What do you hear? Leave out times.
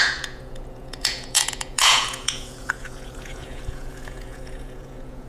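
Aluminium soda can being opened.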